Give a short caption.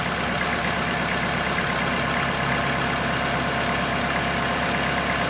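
Compact tractor's diesel engine running steadily at idle.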